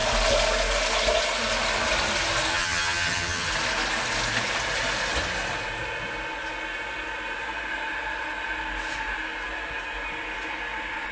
Sound effects > Objects / House appliances
Roca toilet flush filling and vibrating at the end 2
Roca flush filling (recorded 2025)